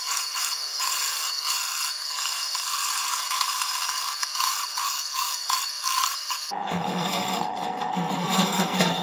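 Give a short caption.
Drill press running, its spindle turning a plywood pulley while a chisel held against it like a lathe tool scrapes and cuts the spinning plywood in repeated passes.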